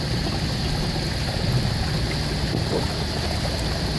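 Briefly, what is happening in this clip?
Steady splashing of water pouring from pipe outlets into a pond, with a low steady hum underneath.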